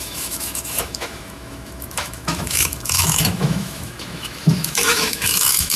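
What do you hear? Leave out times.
Tap water running into a stainless-steel sink as a gutted mackerel is rinsed.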